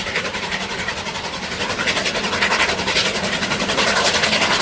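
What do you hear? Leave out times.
Steam locomotive hauling a train of coaches, growing steadily louder as it draws near and passes, with the clatter of wheels over rail joints.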